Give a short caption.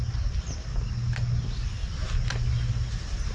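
Outdoor ambience by the water: a steady high-pitched hum over a low rumble, with a few sharp clicks.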